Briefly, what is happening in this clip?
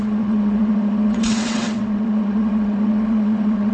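An electric shop machine hums steadily.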